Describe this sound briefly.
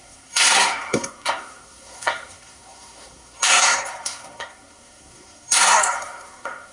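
Sledgehammer blows on the steel tube reinforcement of a UAZ Patriot bumper, struck through a hand hammer held against it as a drift to straighten the bent metal.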